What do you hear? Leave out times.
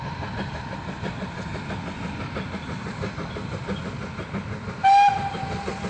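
GWR 4500-class Small Prairie 2-6-2 tank engine working a train under steam, its exhaust beats coming at an even rhythm and growing louder as it approaches.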